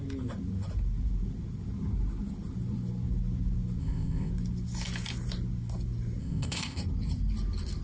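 Medium-nib Platinum 3776 fountain pen scratching lightly across paper as a writing sample is written. Near the end come two short rustles of the paper sheet being handled, over a low hum.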